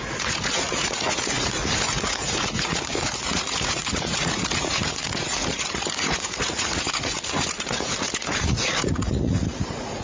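Scratchy rustling and crackling of a body-worn camera rubbing against the officer's uniform as he moves quickly on foot, starting about half a second in and easing off near the end.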